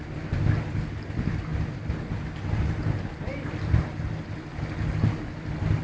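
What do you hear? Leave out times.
A boat's engine running steadily inside a canal tunnel: a low, continuous drone.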